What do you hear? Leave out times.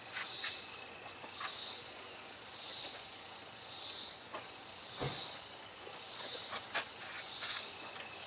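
Insects calling in summer woods: a steady high-pitched trill.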